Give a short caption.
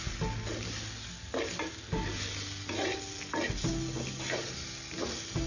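Manioc pieces frying in coconut oil in a clay pot, sizzling, while a spatula stirs them with repeated scrapes and knocks against the pot.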